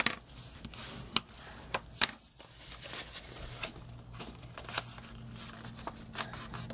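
Scored white cardstock being folded and creased by hand along its score lines: scattered crisp paper crackles with a few sharper light taps, the clearest shortly after the start and about two seconds in.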